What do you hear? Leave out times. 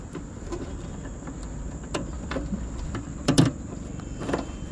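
Small clicks, knocks and rattles of fiber-optic connectors and drop cables being handled inside a plastic street cabinet, over a low steady rumble.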